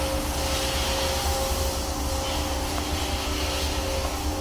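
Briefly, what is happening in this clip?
Steady electric whir with a low rumble and a hum of several steady tones, from the autogyro's electrical system and avionics switched on with the engine not running.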